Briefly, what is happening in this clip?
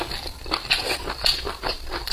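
Close-miked eating: steady chewing and mouth sounds as rice and stir-fried cured pork are eaten, with frequent short clicks of wooden chopsticks against a ceramic bowl.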